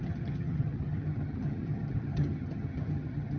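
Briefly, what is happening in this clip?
Computer keyboard keys tapped in irregular clicks as text is typed, over a low background rumble.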